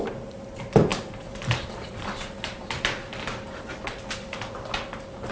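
Scattered light clicks and taps of hands handling equipment on a table, with one louder knock about a second in, over a faint steady hum.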